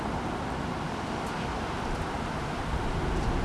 Poznan, balcony - wind arrival
strong wind over the city. a pile of papers flapping their pages and a plastic container moving in the wind.
13 April 2015, ~08:00